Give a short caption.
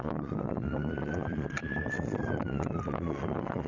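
Wind buffeting the microphone throughout, with a siren wailing.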